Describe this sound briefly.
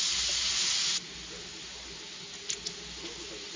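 Chopped onion sizzling in hot oil in a nonstick frying pan, starting loud the moment it hits the pan.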